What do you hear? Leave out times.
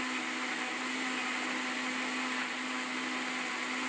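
Countertop blender running loud and steady, blending baby carrots, almond milk and soy ice cream into a shake.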